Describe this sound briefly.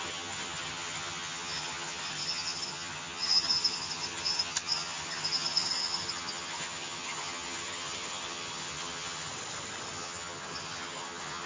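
Steady rush of the flowing river under a constant high insect drone.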